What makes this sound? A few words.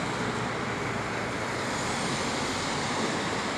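road traffic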